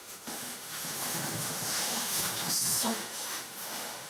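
Fabric rustling and handling noise as a jacket and backpack are put on close to the microphone.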